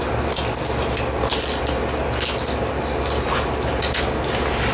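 Close-up eating sounds: biting and chewing raw vegetable stalks, a string of short crunchy clicks and wet smacks.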